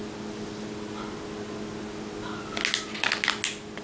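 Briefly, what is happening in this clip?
Clear plastic sleeve of a washi tape pack crinkling as it is handled: a couple of single crackles.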